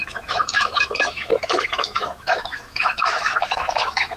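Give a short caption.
Two puppies eating moist food from a plate, chewing and smacking wetly with many quick, irregular clicks.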